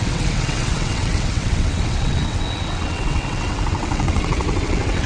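Motor scooter riding through shallow floodwater: steady engine and water-spray noise over a heavy low rumble.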